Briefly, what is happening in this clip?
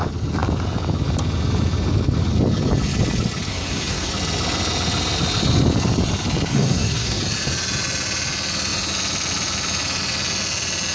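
Pontiac Grand Prix GXP's LS4 V8 idling after a −14 °F cold start, with the power steering pump making a steady, noisy whine as the stiff, frozen pump struggles to turn.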